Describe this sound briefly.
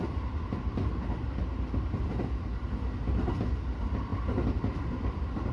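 JR E231-series electric commuter train running at speed, heard from inside the driver's cab: a steady rumble of wheels on rail with a few clicks over rail joints.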